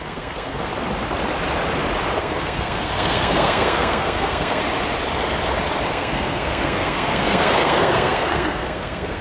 雙口, Lieyu Township - Sound of the waves
Sound of the waves
Zoom H2n MS+XY
4 November 2014, ~10:00